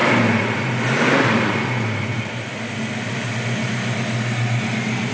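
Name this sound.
car engine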